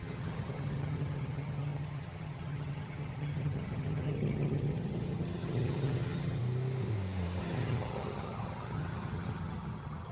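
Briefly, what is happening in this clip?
Camouflaged mid-engine Chevrolet Corvette prototype's engine accelerating hard, its pitch climbing and dropping back again and again as it shifts up through the gears. The sound is several drive-bys joined with sudden cuts.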